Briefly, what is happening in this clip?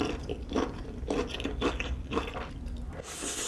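Close-miked eating sounds: spicy stir-fried instant noodles slurped in several long, hissing pulls, with wet chewing and sticky clicks from the sauce-coated food.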